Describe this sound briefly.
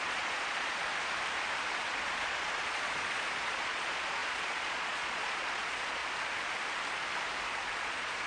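Large arena crowd applauding: dense, even clapping that holds at one level throughout.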